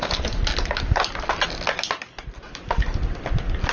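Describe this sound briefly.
Toy packaging being opened by hand.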